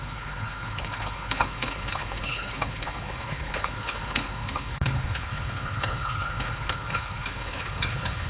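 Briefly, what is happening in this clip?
Sliced onions, shallots and garlic sizzling in oil in a nonstick frying pan while chopsticks stir them, tapping and clicking against the pan in runs of quick clicks.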